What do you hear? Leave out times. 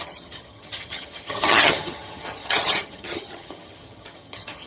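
Pages being ripped out of a book and torn in half, one after another.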